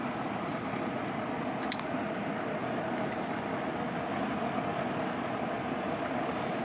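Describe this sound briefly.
Steady background hum.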